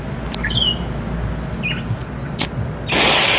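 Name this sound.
firework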